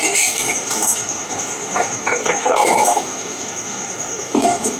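Light clinks, taps and rustles of chopped onion, garlic, ginger and green chillies being picked off a steel plate and dropped into a steel mixer-grinder jar. There are a few short knocks, the busiest about three seconds in, over a faint, steady, high-pitched pulsing tone.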